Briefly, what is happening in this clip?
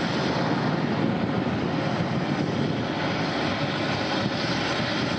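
Steady, unbroken drone of heavy machinery from a sand compaction pile vessel at work.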